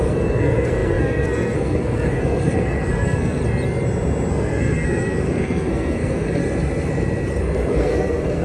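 1:14 scale RC CAT 374F excavator working as it digs: a steady electric whine over a low hum. The whine steps in pitch a few times as the boom and bucket are moved.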